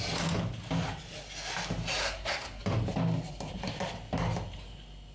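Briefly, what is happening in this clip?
Protein powder being scooped out of a plastic tub and tipped into a glass bowl of rolled oats: a run of rasping scrapes and rustles with sharp clicks of the scoop against the tub.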